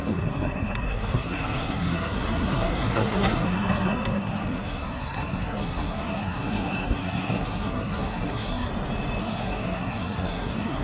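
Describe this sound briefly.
EMD MP15 diesel switcher locomotive moving at low speed with a train of loaded tie cars; its diesel engine runs steadily. Thin, high wheel squeal comes and goes over the engine sound.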